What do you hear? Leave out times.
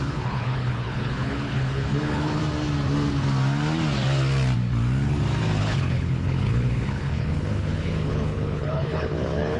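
Small youth micro ATV engines revving hard and easing off as quads ride past one after another, the pitch rising and falling again and again.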